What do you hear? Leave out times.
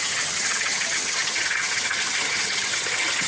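Thin waterfall splashing down a rock face into a pool: a steady hiss of falling water with fine crackling splashes.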